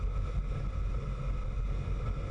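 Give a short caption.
Wind buffeting the microphone of a camera on a moving motorcycle, a loud, constant low rumble, with the motorcycle's engine running underneath and a steady high whine.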